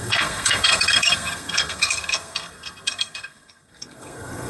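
Light metallic ticks and clinks, several a second, as a bolt and spacer are worked by hand through a bracket plate into an engine block; the ticking dies away about two and a half seconds in and it goes almost silent.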